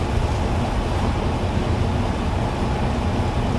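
Wind buffeting the microphone outdoors: a steady low rumble with hiss above it.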